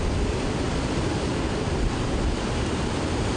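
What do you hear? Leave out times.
Hurricane-force eyewall wind and driving rain, a dense steady rush with heavy wind buffeting on the microphone.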